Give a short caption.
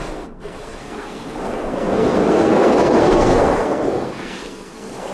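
Close-miked ASMR rustling: a soft crackly rustle with many small clicks.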